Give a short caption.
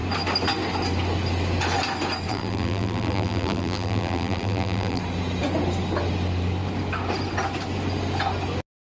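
Komatsu PC200 excavator's diesel engine running steadily under load while its hydraulic breaker hammers at rock, with sharp knocks and clatter over the engine hum.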